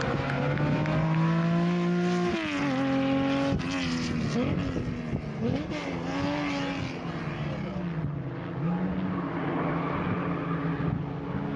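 Competition car's engine revving hard under acceleration, its pitch climbing and then dropping at two quick upshifts about two and three seconds in. The revs then rise and fall as the car works through the course and draws away, and the sound cuts off suddenly at the end.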